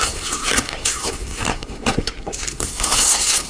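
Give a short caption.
Crushed ice being chewed close to the microphone: a long run of crisp, rapid crunches. A metal spoon scrapes and scoops ice in a stainless steel bowl between mouthfuls.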